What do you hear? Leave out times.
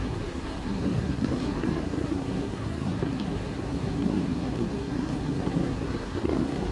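Persian kitten purring steadily.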